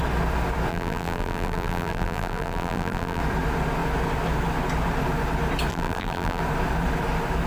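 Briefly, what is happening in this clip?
Tugboat's diesel engine running with a steady low drone, heard from on board while the tug holds a towline to a large bulk carrier.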